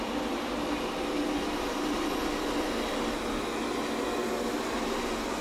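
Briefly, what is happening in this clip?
Xiaomi robot vacuum cleaner running as it cleans the floor, a steady, even whirring noise.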